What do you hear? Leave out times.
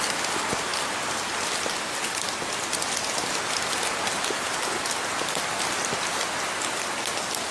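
Steady rain: an even hiss with scattered sharp ticks of single drops.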